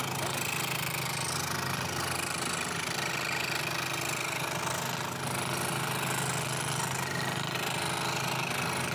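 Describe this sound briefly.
A power tool running steadily while working wood, with a dense buzzing noise.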